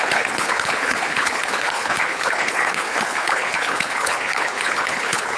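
Audience applauding, many hands clapping steadily with individual claps standing out.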